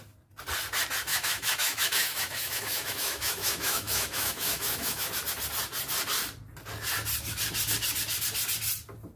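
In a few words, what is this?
sandpaper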